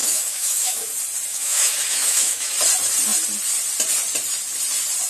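Sliced bamboo shoots sizzling as they are stir-fried in a frying pan over a gas flame, a spatula turning them with irregular scrapes and light knocks against the pan.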